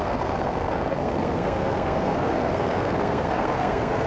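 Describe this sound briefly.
Pitts S-1S aerobatic biplane in flight: its engine and propeller running hard under heavy wind rush on a wing-mounted camera.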